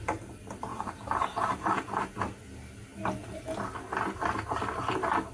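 Steel spoon stirring a thin flour-and-water slurry in a small ceramic bowl, scraping and tapping against the bowl in quick repeated strokes, in two runs with a short pause around the middle.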